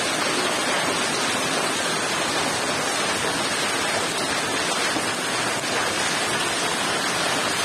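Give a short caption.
Hail and rain falling steadily on brick and concrete ground during a hailstorm, a dense, even hiss that does not let up.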